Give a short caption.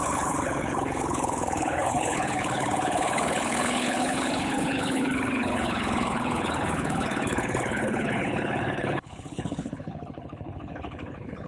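Exposed single-cylinder diesel engine of the walking-tractor type, driving a small truck, running loud and steady.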